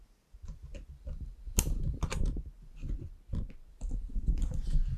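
Irregular clicks, knocks and rustling with low thumps, handled close to the microphone.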